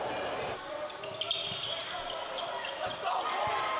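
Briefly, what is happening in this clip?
Basketballs bouncing on a hardwood gym floor, repeated sharp knocks, among indistinct voices echoing in a large gym.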